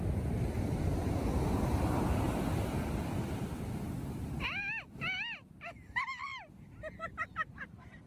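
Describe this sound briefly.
Heavy ocean surf breaking and washing up the beach: a loud, continuous rush that swells and eases with each set of waves.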